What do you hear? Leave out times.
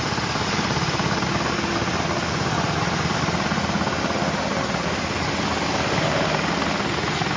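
NH90 twin-turbine helicopter flying overhead just after take-off: a steady, loud rotor beat over the turbines' whine.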